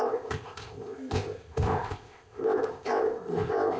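A Great Pyrenees barking during play: a run of about six short, deep barks.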